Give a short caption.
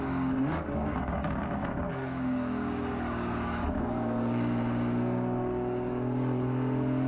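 BMW 340i's B58 turbocharged inline-six through a catless downpipe and an open-valve M Performance exhaust. It cruises at light throttle.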